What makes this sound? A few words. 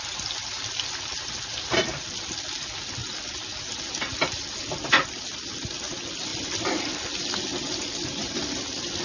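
frying fish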